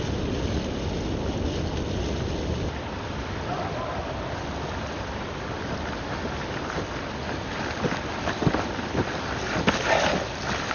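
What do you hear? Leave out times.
Steady outdoor background noise in an open field.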